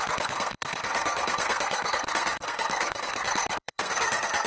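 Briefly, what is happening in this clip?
Hydraulic pile-driving rammer hammering a steel solar-panel mounting post into the ground.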